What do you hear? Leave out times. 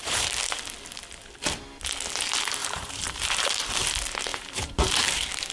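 Foam-bead slime being squeezed, folded and stretched by hand, crunching and crackling as the beads rub and pop.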